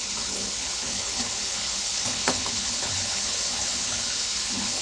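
Besan-coated peanuts deep-frying in hot oil in a wok: a steady sizzle, with a faint click about two and a half seconds in.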